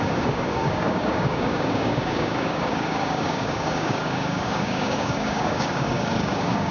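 Steady, dense mechanical rumble of fairground rides running as the Turbo Force thrill ride swings its arm around. A couple of brief high-pitched sounds come near the end.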